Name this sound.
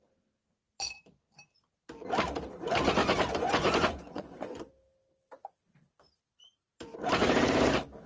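sewing machine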